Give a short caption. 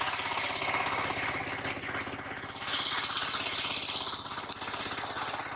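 An engine running steadily in the background, its even drone unchanging.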